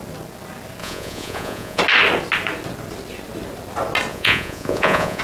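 Pool balls on a billiard table as a shot is played: a sharp click about four seconds in, then further clicks and knocks over about a second and a half as the balls meet and run off the cushions. About two seconds in, before the shot, there is a single louder sound that rings on briefly.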